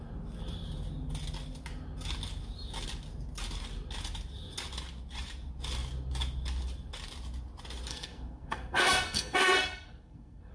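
A hand tool scraping in short, repeated strokes at the end of an aluminium blaster barrel, chamfering its unchamfered edge. Near the end come two loud, short rushes of noise about half a second apart.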